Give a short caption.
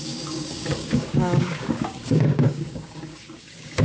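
Tap water running steadily into a plastic bowl in a stainless steel sink while round scad fish are rinsed. Several sharp knocks and splashes come from handling the fish and bowl in the sink.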